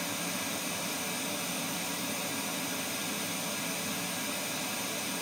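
Steady broadband test noise, a hiss, played through a loudspeaker as the noise signal for comparing two sound level meters, which read about 73 to 76 dB.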